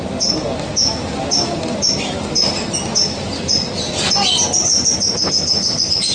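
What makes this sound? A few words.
chirping animal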